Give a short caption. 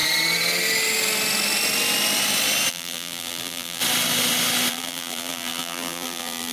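Electric Align T-Rex 700 RC helicopter's motor and rotors spooling up under a slow-start ESC.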